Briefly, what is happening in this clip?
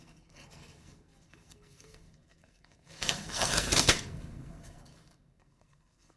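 Small cardboard box of slate pencils being handled and torn open: soft rustling.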